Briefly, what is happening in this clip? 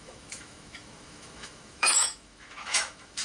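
Sharp metal clinks of a hex key and steel parts being handled against a milling machine's cast-iron tilting table.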